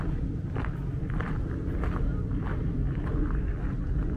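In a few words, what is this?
footsteps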